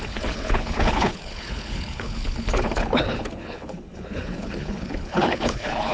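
Mountain bike descending a dirt trail: tyres rolling over the ground and the bike clattering over bumps, with scattered sharp knocks and a steady rumble of wind on the action camera's microphone.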